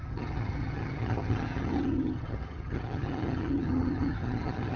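CF Moto 800MT Touring's parallel-twin engine running at low speed on a dirt track, under steady wind and tyre noise. The engine note rises and falls with the throttle about one and a half seconds in and again about three and a half seconds in.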